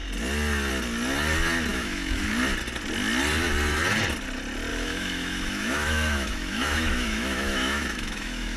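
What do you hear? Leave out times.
KTM 200 EXC two-stroke single-cylinder dirt bike engine pulling under load up a steep, slippery hill.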